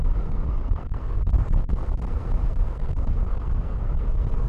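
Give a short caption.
Wind buffeting the microphone of a moving motorcycle, over a steady low rumble of engine and road noise.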